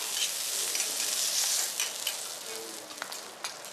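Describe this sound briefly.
Japanese rockfish fillet and asparagus sizzling in oil on a steel teppanyaki griddle, a steady hiss with many sharp clicks and scrapes from the chef's steel spatulas.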